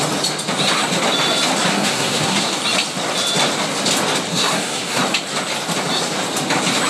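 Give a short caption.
Robotic assembly machine running, with Fanuc picking robots and a parts conveyor: steady mechanical clatter broken by frequent sharp clicks and clacks at irregular intervals.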